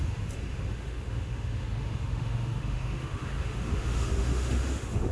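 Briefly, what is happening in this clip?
Road noise on a motorbike ride through traffic: a steady low engine and traffic rumble with wind on the microphone.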